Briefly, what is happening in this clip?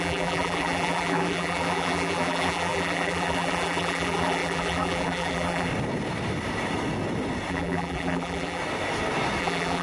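Freight train of empty container flat wagons rolling past on the track: a steady rumble and rattle of wheels on rail, with a thin high ringing tone running over it.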